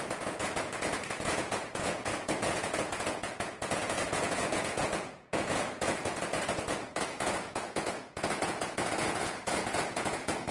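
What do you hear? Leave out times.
Firecrackers exploding at ground level in a rapid, continuous rattle of sharp bangs, like machine-gun fire.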